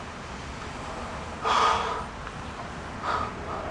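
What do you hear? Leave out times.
A man blowing hard by mouth into a riding mower's fuel tank filler neck to pressurise the tank and push fuel through the line to prime the carburettor.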